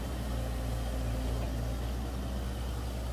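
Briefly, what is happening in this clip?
Heavy diesel earthmoving machinery running steadily with a low rumble: a dump truck tipping its load.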